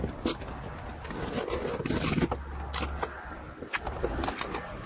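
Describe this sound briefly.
Brown masking paper crinkling and rustling, with scattered sharp clicks and scrapes, as it is smoothed and taped down over a car body panel. A low steady hum runs underneath.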